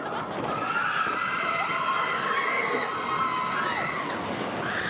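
Several riders screaming together on a roller coaster: long, overlapping high cries that slide up and down in pitch.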